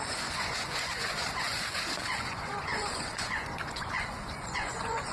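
Waterfowl calling in many short, repeated calls as they gather for thrown bread.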